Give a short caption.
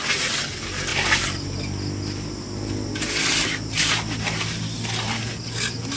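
Repeated rough scraping and rubbing strokes on a hard surface, coming irregularly one after another.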